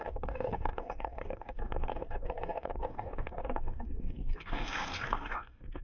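River water heard through an action camera held underwater: a steady muffled rush with many small clicks and knocks, then a loud splash and rush of water about five seconds in as the camera breaks the surface and is lifted out.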